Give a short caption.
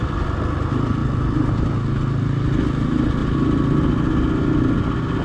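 Trail motorcycle engine running at low road speed, its pitch and loudness rising and falling gently with the throttle.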